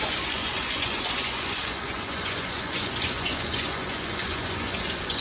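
Sink tap running with water splashing as hands are washed under it, a steady rush broken by small irregular splashes.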